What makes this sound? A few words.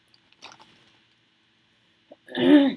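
throat clearing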